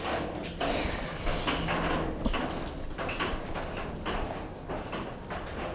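Irregular rustling and scuffing from a clip-on microphone rubbing against a hoodie as the wearer walks.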